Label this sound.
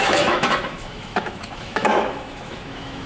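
power driver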